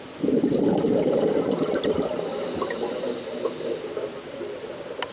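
Scuba diver's exhaled regulator bubbles, heard underwater through the camera housing: a sudden gurgling rush of bubbles about half a second in that fades over the next couple of seconds, over a faint steady hiss.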